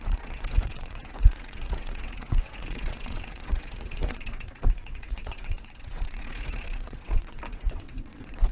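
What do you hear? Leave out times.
Mountain bike descending a dry dirt trail: the rear hub's freewheel ticks while coasting, the knobby tyres crunch over the dirt, and the bike knocks and rattles over bumps.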